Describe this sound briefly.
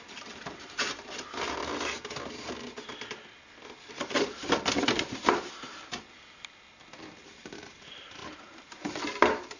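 Hands handling a cardboard toy box and a small plastic toy washer: irregular rustling, rubbing and scraping noises that come in short bursts with quiet gaps.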